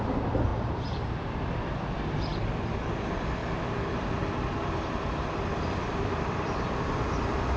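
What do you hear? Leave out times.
City street traffic: cars and heavier vehicles passing steadily.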